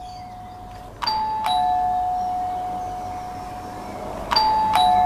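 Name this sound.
doorbell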